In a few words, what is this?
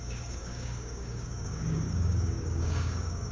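electrical hum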